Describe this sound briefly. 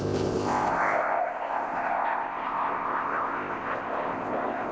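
Jet noise from Blue Angels F/A-18 Hornet fighters flying past: a loud, continuous rushing rumble with no clear pitch.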